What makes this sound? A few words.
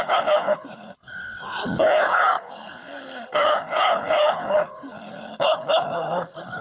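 animal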